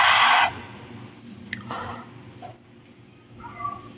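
A person sighing: one short breathy exhale at the start, followed by faint, scattered quiet sounds.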